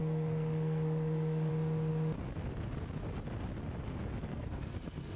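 Motorboat engine running at a steady speed, a steady drone over rumbling water and wind noise; about two seconds in it cuts abruptly to a rougher, noisier rumble.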